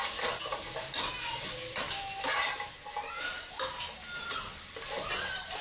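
Julienned carrots frying in oil in a non-stick cooking pot, sizzling softly while a spatula stirs and scrapes them around, with scattered taps and brief squeaks of the spatula on the pan.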